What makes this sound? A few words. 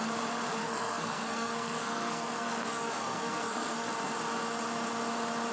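blender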